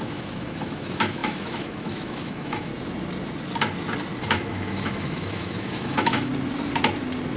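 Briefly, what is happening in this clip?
Oil sizzling under a dosa on a hot tawa, with irregular light clicks and taps as a metal potato masher presses the vegetable topping against the pan.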